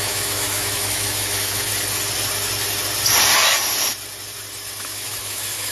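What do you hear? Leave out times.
Milling machine running with a steady low motor hum while an end mill cuts A2 tool steel vise jaws.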